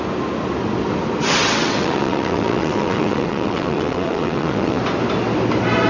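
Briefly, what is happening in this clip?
R143 subway train approaching on elevated steel track with a steady rumble of wheels on rail.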